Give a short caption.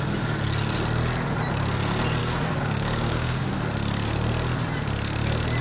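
Steady low drone of a running engine, even in level.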